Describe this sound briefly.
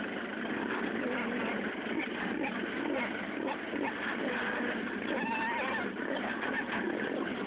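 Pigs in a group, sows and piglets, making short grunts and squeals scattered throughout.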